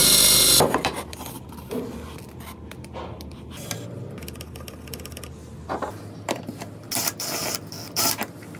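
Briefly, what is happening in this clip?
Bosch cordless drill spinning a spring-loaded self-centering hinge drill bit, whirring in about five short bursts as it bores pilot holes for hinge screws, with clicks and knocks of handling between the bursts.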